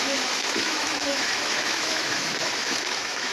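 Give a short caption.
Ground green chilli, coconut and coriander masala sizzling in hot oil in a metal pot, with a spoon scraping and clinking against the pot as it is stirred.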